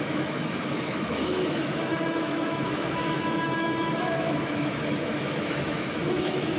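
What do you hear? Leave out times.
CNC lathe turning a ring under coolant spray.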